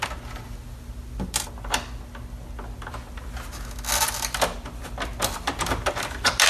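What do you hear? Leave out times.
Small clicks and taps of a screwdriver working screws out of a plastic Honda Accord headlight housing, with the housing being handled.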